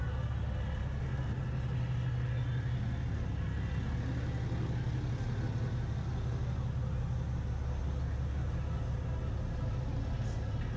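Pickup trucks rolling slowly past in a line, a steady low engine and exhaust rumble with a faint rise and fall in pitch partway through.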